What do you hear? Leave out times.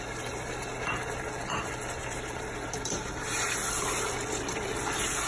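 Raw bone-in chicken pieces sizzling as they fry in hot oil in a stainless steel pot, stirred with a metal spoon that clicks against the pot a few times.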